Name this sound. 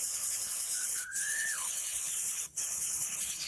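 insects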